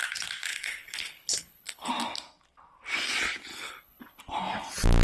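Close-miked mukbang ASMR eating: crunching, cracking and wet chewing of a sauced crab's shell and meat, in irregular clicks and bites. A short loud buzzing tone cuts in about five seconds in.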